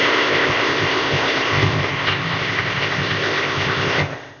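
OYeet GoPower personal blender motor running steadily with a high whine over a low hum as it churns an overfilled smoothie. It cuts off a little after four seconds in and starts again just before the end. The mix is too thick: too much fruit and powder for too little liquid, in the owner's own judgment.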